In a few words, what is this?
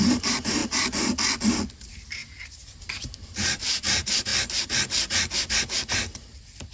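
sanding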